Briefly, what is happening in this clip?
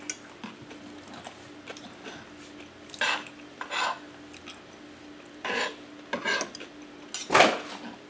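Metal spoon and fork scraping and clinking against a wooden plate in a string of short, irregular strokes while pieces of vegetable pancake are cut and gathered up.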